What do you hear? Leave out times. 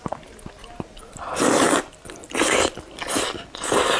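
Close-up eating sounds: bites and wet chewing of glazed grilled eel and thick sauced noodles.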